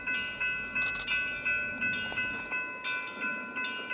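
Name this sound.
crossing bell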